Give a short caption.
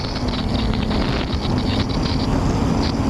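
TBS Discovery Pro quadcopter's electric motors and propellers humming steadily, the pitch stepping up and down a little with throttle, under wind rushing over the onboard microphone.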